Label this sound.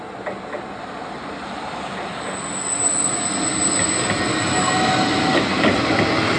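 tram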